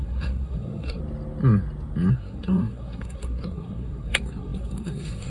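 A person chewing a mouthful of food close to the microphone, with scattered small clicks and crunches. Three short hummed "mm" sounds of enjoyment come about one and a half to two and a half seconds in.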